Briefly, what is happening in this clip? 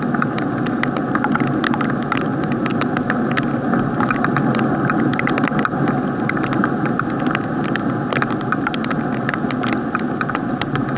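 Rain heard from inside an action camera's sealed waterproof housing: a muffled steady rush with frequent sharp ticks of raindrops striking the case.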